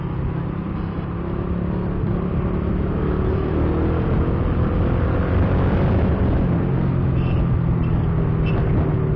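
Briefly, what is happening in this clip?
Rusi Bantul scooter running under way in traffic, its engine a steady low drone under heavy wind and road noise on the action camera's built-in mic.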